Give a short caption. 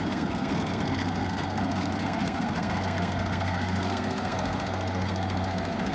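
Kubota DC-70 rice combine harvester's diesel engine and threshing machinery running steadily while harvesting.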